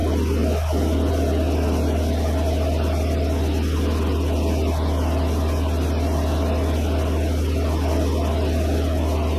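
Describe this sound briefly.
Van's RV-6A light aircraft's piston engine and propeller droning steadily in flight, heard from inside the cockpit: a constant low hum with a steady higher tone above it.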